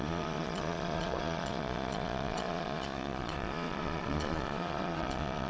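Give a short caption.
Boat engine running steadily, a constant, unchanging hum.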